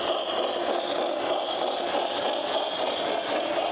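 Lionel O-gauge model train running past close by, a Reading T1 steam locomotive with a DC motor followed by its boxcars: a steady whir and rattle of metal wheels rolling on the track.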